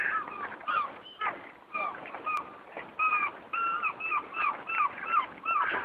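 High-pitched, squealing laughter: a run of short squeaky cries, each bending downward, coming quicker and steadier after about two and a half seconds in.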